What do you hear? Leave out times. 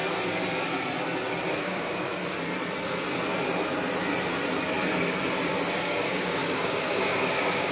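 Handheld gas torch on a hose burning with a steady, unbroken rushing sound.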